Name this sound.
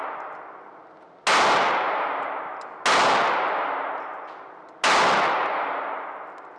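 gun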